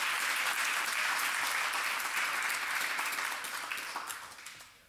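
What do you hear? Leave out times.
Audience applauding to welcome a speaker just introduced.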